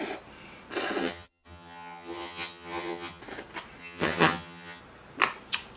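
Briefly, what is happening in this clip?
Close-miked eating sounds.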